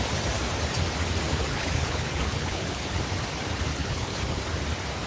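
Wind rushing steadily through forest trees, an even, unbroken hiss with no distinct gusts.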